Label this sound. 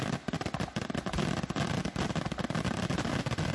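fireworks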